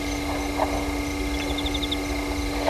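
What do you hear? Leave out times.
Elephants drinking at the water's edge.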